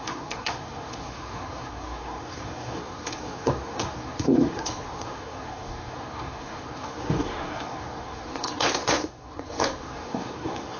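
Irregular light clicks and taps of hands and a small screwdriver working on the sheet-metal back frame of an LCD panel, with one sharper knock about four and a half seconds in and a quick run of clicks about three-quarters of the way through.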